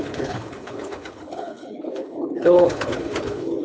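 A flock of domestic pigeons cooing together, their overlapping calls blending into a steady low drone.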